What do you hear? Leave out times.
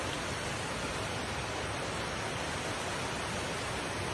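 Waterfall and shallow rocky stream rushing: a steady, even hiss of falling and running water that does not change.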